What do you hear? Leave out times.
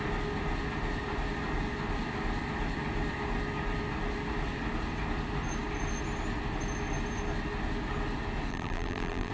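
ChME3 diesel shunting locomotive running as it moves off along the track with its cars, its six-cylinder diesel engine giving a steady drone with a steady hum on top. The sound fades gradually as the locomotive draws away.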